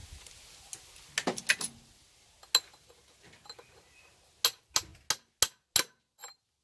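Sharp metal-on-metal knocks as the helical oil pump drive gear of a Zundapp KS600 boxer engine is driven down onto the crankshaft: a few scattered clicks, then five quick ringing knocks, and two more near the end.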